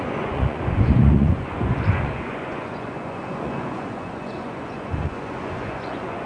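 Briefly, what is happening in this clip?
Outdoor city ambience heard from a rooftop.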